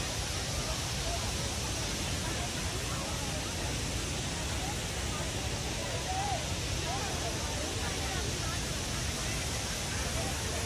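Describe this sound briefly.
Water rushing out of a dam's open spillway gates: a loud, steady, unbroken roar of falling water, with a crowd's voices calling out faintly over it.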